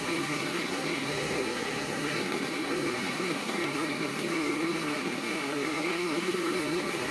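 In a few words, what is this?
drill press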